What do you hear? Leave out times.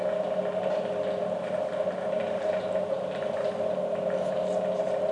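Magnetic stirrer running under a styrofoam-cup calorimeter, spinning its stir bar in the water: a steady hum with a faint watery swirl and small ticks.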